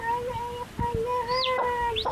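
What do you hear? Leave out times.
Chickens: a few short clucks and one long, low, held call.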